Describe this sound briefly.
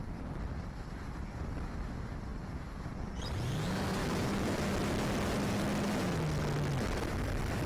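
Air rushing over the onboard camera of a Plasma 2 electric hotliner in fast flight.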